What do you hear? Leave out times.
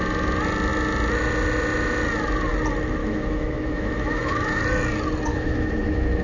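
Nidec UGTMEM-03MM134 DC servo motor running on test after repair.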